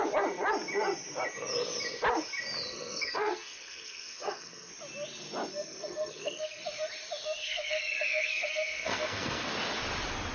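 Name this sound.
animal calls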